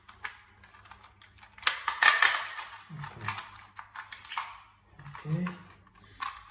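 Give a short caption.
Hard plastic clicks and knocks of a bicycle phone holder being handled and pressed onto its handlebar mount.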